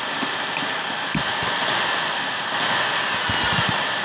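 Scattered light clicks of a computer keyboard and mouse over a steady hiss.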